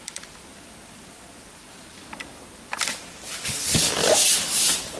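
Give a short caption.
A large cardboard shoebox being handled and its lid lifted off.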